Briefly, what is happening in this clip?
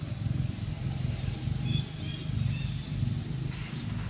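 Birds calling.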